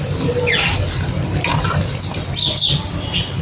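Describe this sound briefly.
A pot of sweet potato leaf (matembele) sauce simmering and being stirred with a plastic fork: a run of wet bubbling pops and clicks.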